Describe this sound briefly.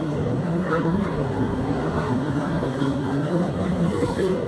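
Autorack freight cars rolling past close by: a steady rumble and rattle of steel wheels on the rails.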